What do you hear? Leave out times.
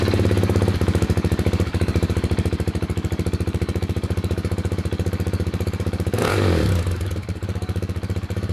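KTM 690 SMC-R's single-cylinder engine idling through an Arrow Race-Tech exhaust with a carbon end cap, with three short throttle blips.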